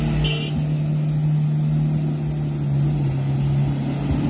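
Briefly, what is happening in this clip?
Pickup truck engine running at steady revs under load while the truck is stuck in deep mud.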